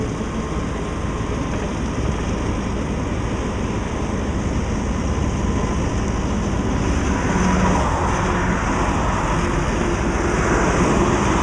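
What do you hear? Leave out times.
Kubota tractor's diesel engine running with a batwing rotary mower cutting roadside grass, mixed with passing highway traffic.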